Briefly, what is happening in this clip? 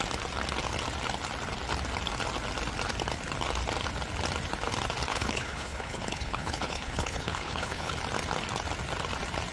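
Steady rain falling, a dense patter of drops over a low rumble.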